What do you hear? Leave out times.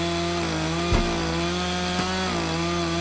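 Two-stroke gas chainsaw running at high revs and cutting through logs, its pitch dipping each time the chain bites and the engine bogs under load.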